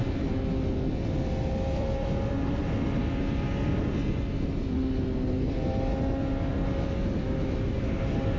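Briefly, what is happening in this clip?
BMW S1000RR's inline-four engine at highway speed.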